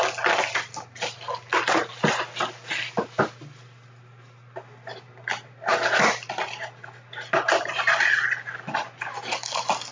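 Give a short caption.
Baseball card packaging being opened by hand: a Bowman blaster box's cardboard and its pack wrappers crinkling and tearing in repeated bursts.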